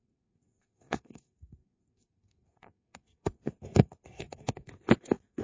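A run of sharp, irregular clicks and taps, a few at first, then coming thick and loud from about three seconds in.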